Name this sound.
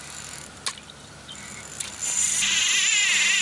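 fishing reel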